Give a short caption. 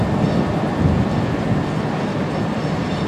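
Steady rumble of a train running through the rail yard.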